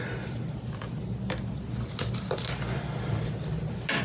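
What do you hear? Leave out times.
Tarot cards being gathered up and slid together on a wooden table.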